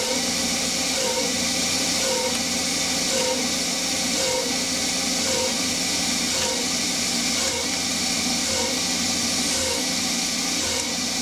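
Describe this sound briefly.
Hercus PC200 benchtop CNC lathe turning 6061 aluminium, with a Noga air mister hissing steadily at the cutting tool and an air compressor running.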